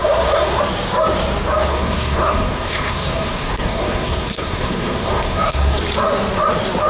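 Birds chirping outdoors, short repeated calls with a brief high note that keeps recurring, and a few sharp clicks in the middle of the stretch.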